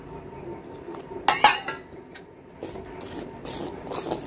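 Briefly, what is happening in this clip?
A utensil stirring and scraping gram-flour (besan) and water into batter in a bowl, with irregular rasping strokes and a few sharper knocks against the bowl.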